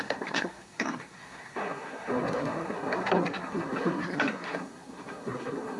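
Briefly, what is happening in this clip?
A series of knocks and thuds.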